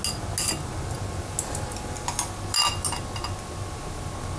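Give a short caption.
Bamboo chopsticks clinking and scraping against a ceramic bowl as banana slices are pushed off into the pot: a rapid run of small, bright clinks, followed later by a few louder knocks of dishware.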